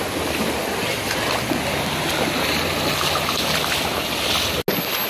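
Shallow river water rushing over a rocky bed, with splashing as people wade through it pushing a wooden longboat upstream. The sound breaks off for an instant about four and a half seconds in.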